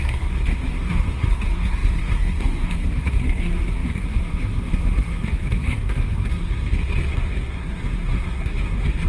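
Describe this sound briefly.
Suzuki V-Strom's V-twin engine and wind rush heard from a camera mounted on the moving motorcycle.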